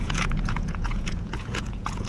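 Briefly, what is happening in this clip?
Australian Kelpie chewing and crunching through a raw turkey back, with many sharp bone cracks coming irregularly.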